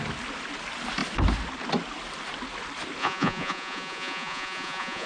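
Rear barn door of a VW Transporter T5 van being unlatched and swung open: one loud clunk about a second in, a lighter click just after, then two more clicks around three seconds in.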